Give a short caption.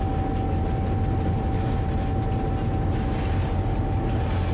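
Diesel locomotive running steadily under way, heard from inside its cab, with a constant high-pitched whine over the low engine sound.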